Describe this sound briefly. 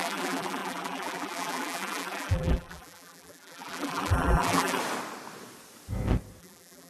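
Sea surf washing onto a beach.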